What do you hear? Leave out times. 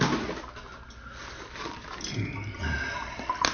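Hand-handling of a replacement Moen Posi-Temp shower valve cartridge and its clear plastic packaging: repeated clicks, clinks and plastic rattles.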